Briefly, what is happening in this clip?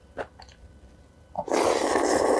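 Close-miked eating: a steady run of crisp crunching and chewing.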